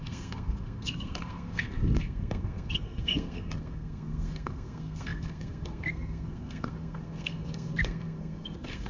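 Pickleball play on an outdoor hard court: scattered sharp pops of paddles striking the plastic ball and short squeaks of sneakers on the court surface. A low thump about two seconds in is the loudest moment, over a faint steady hum.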